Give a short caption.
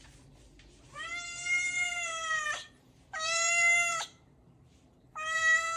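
Domestic cat meowing over and over.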